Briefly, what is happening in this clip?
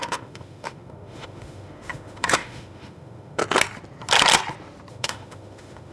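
Metallic clicks and clacks of a Pioneer Arms 5.56 AK-pattern rifle being handled.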